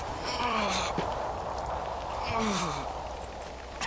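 A person sighing twice, each a short groan that falls in pitch, about two seconds apart.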